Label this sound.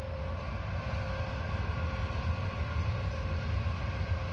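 freight train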